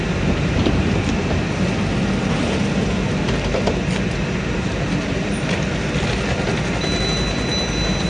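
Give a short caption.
Electric multiple unit standing at a platform, its onboard equipment running with a steady hum.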